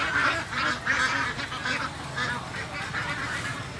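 Caged ducks quacking in a string of short calls, roughly two a second, loudest in the first couple of seconds and thinning out after.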